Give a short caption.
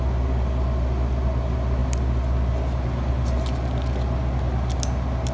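A steady low machine hum.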